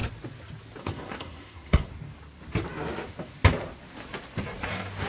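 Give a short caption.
Footsteps climbing wooden stairs.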